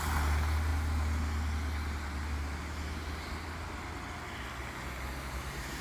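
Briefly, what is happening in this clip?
Road traffic.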